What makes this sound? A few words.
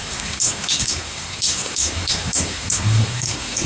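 dripping water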